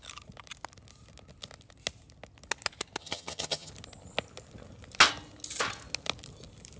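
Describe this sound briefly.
Wood fire of split logs crackling in a stainless steel camp fire pit, with many sharp pops.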